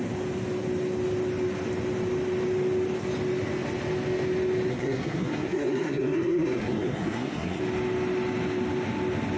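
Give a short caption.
12939 Pune–Jaipur Superfast Express running along the track.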